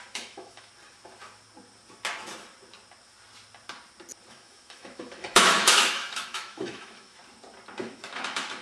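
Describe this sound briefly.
A wooden shipping crate being pried and knocked open with a metal hand tool. There are irregular sharp knocks and cracking of wood and metal.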